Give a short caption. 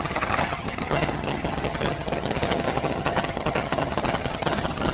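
A long string of Chinese firecrackers going off in a continuous, rapid crackle of bangs.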